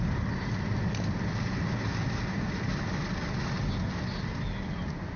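Car engine and road noise heard from inside the cabin while driving, a steady low drone that eases slightly as the car slows from about 45 mph.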